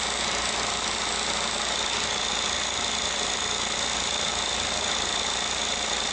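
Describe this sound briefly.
16mm film projector running: a steady mechanical whir with a constant high whine.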